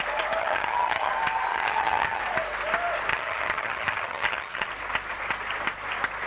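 Theatre audience applauding, many hands clapping in a dense, steady patter.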